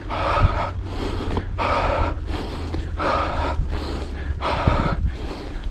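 A mountain biker's heavy panting from hard exertion: a steady run of loud breaths in and out, about one a second, with the hardest breath near the end.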